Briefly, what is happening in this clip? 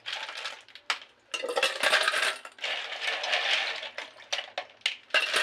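A knife blade cracking the tips off water snail shells, a few sharp separate cracks.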